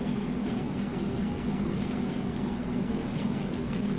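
Steady low hum of background noise, with a few faint clicks that fit a mouse scroll wheel turning.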